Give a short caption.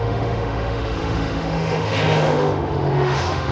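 Pickup truck engine revving high through a burnout.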